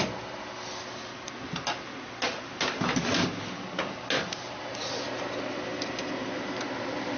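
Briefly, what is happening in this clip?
Sheet-metal desktop PC case being handled, giving a series of sharp clicks and knocks.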